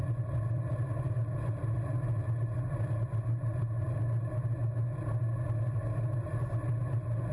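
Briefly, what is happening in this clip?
Steady loud rush of wind and tyre noise on a bicycle-mounted camera riding at speed on a road bike, a constant low drone throughout.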